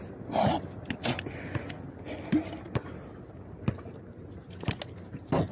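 A basketball bouncing on a hard outdoor court: several scattered sharp thuds, the loudest near the end.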